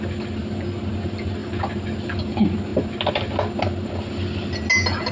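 Small scattered clicks and taps of tableware being handled, then near the end a spoon striking a bowl several times, sharp clinks with a short ring.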